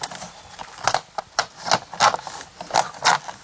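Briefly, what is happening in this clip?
Hammer driving nails into vinyl J-channel and siding.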